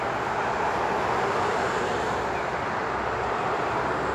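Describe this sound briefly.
Road traffic on a city street.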